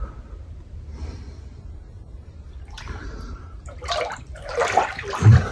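Water sloshing and splashing as someone wades through shallow floodwater over a house floor, in a few bursts in the second half, with a dull thump near the end.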